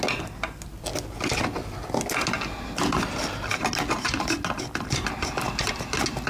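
Irregular small clicks and taps of hands handling a plastic switch enclosure and its wires, with a few sharper clicks.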